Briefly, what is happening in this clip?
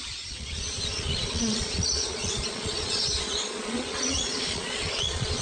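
Honeybees buzzing around a hive box entrance, a steady hum that fades and returns, with birds chirping in the background.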